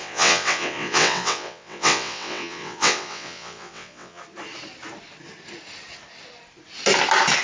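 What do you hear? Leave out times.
Crayons and a small toy car tapping and knocking on a children's tabletop.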